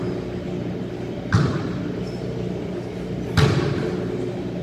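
A basketball hitting the court hard twice, about two seconds apart, each a loud thud echoing through the large hall, over a steady low hum.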